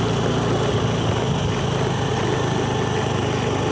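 Motorcycle engine running at a steady speed while riding, a low even hum with no change in pace.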